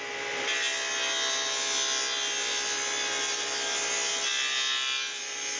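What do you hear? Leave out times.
Table saw running steadily while wooden panels are pushed through the blade and cut.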